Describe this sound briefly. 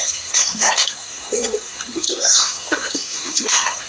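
Close eating sounds of a person eating pakhala, watery fermented rice: wet chewing and mouth smacking, with scattered sharp clicks.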